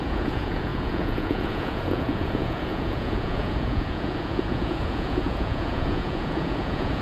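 A strong-flowing waterfall making a loud, steady rush of falling water that holds even throughout.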